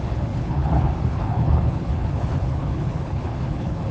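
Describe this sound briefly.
MTR East Rail Line R-Train running at speed, heard from inside the passenger car: a steady low rumble of wheels on track and running gear.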